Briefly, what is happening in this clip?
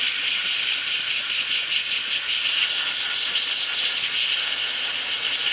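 Pet blow dryer blowing air through its hose and nozzle onto a dog's wet coat.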